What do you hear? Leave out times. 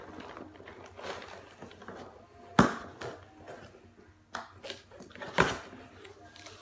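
A cardboard shipping box being cut open with scissors and unpacked: the blades slice the packing tape, and the cardboard flaps and contents rustle and scrape. Irregular clicks run throughout, with a few sharp loud snaps.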